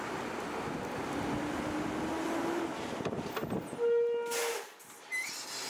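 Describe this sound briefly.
1995 Ford L8000 garbage truck's engine running and its rear packer working through a slow cycle, the blade sweeping down into the hopper; the throttle advance is malfunctioning, so the packer runs slow.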